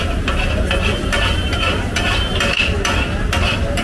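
Food frying and sizzling in a hot pan while a metal spatula stirs and scrapes it, giving irregular sharp metal clicks and scrapes, about two or three a second.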